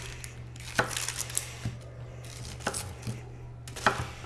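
A 240mm kiritsuke gyuto cutting onion on a cutting board. The blade knocks on the board at an irregular pace, about five sharp strokes with lighter ticks between them, and the loudest stroke comes near the end.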